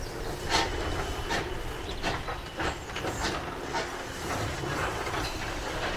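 Hunslet saddle tank steam locomotive pulling away, its exhaust chuffing in a regular beat that quickens slightly as it gathers speed, with steam hissing from the cylinder drain cocks.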